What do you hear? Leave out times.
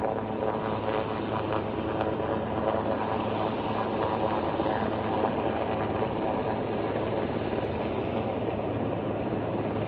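Helicopter hovering, its rotor and engine giving a steady, unbroken drone.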